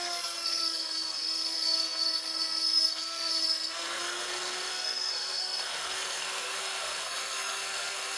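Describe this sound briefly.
Plunge router running at full speed, its motor whine dropping slightly in pitch during two louder stretches as the straight bit cuts a mortise in a wooden board.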